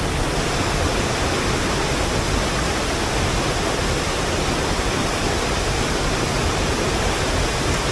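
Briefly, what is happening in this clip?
Mountain waterfall rushing in a steady, unbroken roar of falling water.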